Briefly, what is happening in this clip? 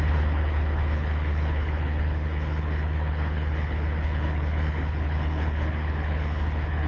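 Cessna 150's four-cylinder Continental O-200 engine and propeller droning steadily in the cabin in cruise flight, mixed with rushing airflow noise.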